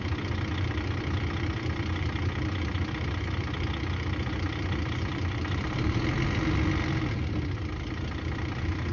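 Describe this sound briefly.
Mercedes-Benz O-400RSD coach's diesel engine idling steadily.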